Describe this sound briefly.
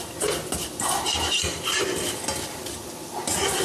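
Wooden spoon stirring sugar-coated almonds and hazelnuts in a stainless steel saucepan: irregular scraping strokes and clicks of nuts against the pan. The sugar has crystallised into a sandy coating on the nuts, the first stage of cooking chouchous (sugar-coated nuts).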